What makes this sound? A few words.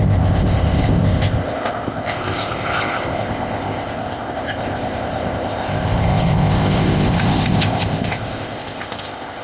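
bulldozer engine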